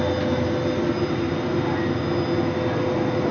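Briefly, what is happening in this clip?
WOXCKER L8 20 W laser engraver running an engraving pass on wood: a steady mechanical hum and whir from its motors and fans, with several steady high tones over it.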